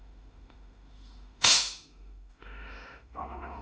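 A single sharp, loud snap about one and a half seconds in, dying away quickly: the Howa HACT two-stage trigger breaking as it is pulled with a trigger pull gauge. Softer handling noise follows near the end.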